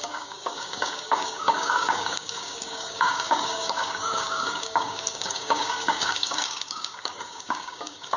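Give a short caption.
Cashew nuts frying in ghee in a non-stick pan, stirred with a wooden spatula that clicks and scrapes against the pan.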